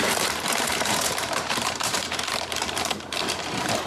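Paper packing rustling and crinkling, a dense run of small crackles, as a sneaker is pulled out of its cardboard shoebox.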